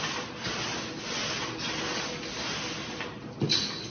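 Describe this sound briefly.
A primer-loaded 3/8 inch nap paint roller on an extension pole swishing back and forth over a floor in repeated rubbing strokes, spreading primer into a thin, even coat.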